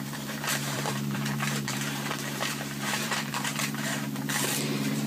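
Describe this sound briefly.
Scissors cutting through a thin paper napkin: a run of faint, irregular snips, over a steady low hum.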